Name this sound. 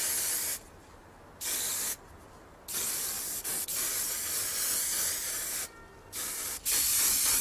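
spray can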